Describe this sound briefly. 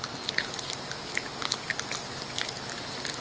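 Small dog chewing a dental chew stick: faint, irregular crunching and clicking bites throughout, over a low steady room hum.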